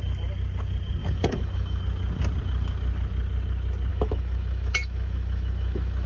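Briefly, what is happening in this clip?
Mitsubishi Pajero engine idling steadily, heard close, with a few sharp clicks.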